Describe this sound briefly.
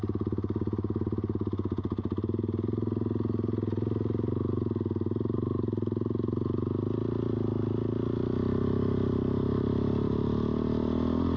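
Kymco Mongoose 90 mini ATV's small single-cylinder four-stroke engine running at a steady, even speed.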